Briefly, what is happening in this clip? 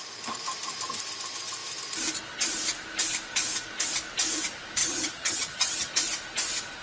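Spray paint hissing onto a steel helmet. It starts with a few short bursts.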